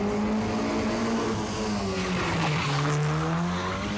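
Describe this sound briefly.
Rally car engine held at high revs while the tyres spin and squeal in a smoky burnout.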